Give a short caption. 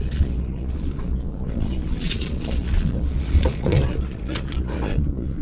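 Steady low drone of a boat motor trolling slowly, with scattered clicks and knocks and stretches of hiss over it.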